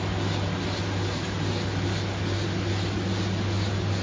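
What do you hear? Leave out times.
Heidelberg Speedmaster SM 74 four-colour sheetfed offset press running at production speed.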